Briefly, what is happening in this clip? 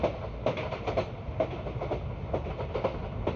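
Indian Railways ICF passenger coach running at speed: a steady rumble of wheels on rail with a rapid, irregular clatter of knocks from the wheels and bogies.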